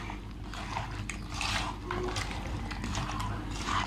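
A hand squishing and kneading chopped onion, tomato and green chilli with curd and spice paste in an aluminium pot: irregular wet squelches with scrapes against the pot's side.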